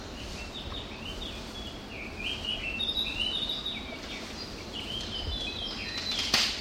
Soundscapes > Nature
032 BAMBOO AMBIENT BIRDS BAMBO'SQUEAKS BIRDS MOSQUITOE
ambient, bamboo, birds, mosquitoe